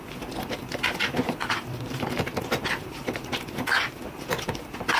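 Metal spoon stirring and mashing sticky, softened dates in butter in a frying pan: irregular scrapes and taps of the spoon against the pan.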